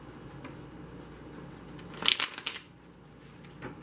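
A deck of tarot cards being shuffled by hand: a brief burst of rapid card flutter and slaps a little past halfway, with a faint tap of the cards before and near the end.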